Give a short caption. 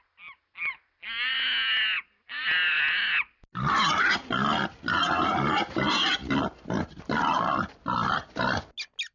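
A run of different animal calls.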